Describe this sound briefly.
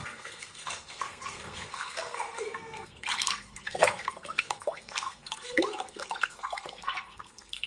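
A spoon stirring seasoned kimchi brine in a large stainless steel bowl: the liquid sloshes and drips, with quick clinks and scrapes of the spoon on the metal.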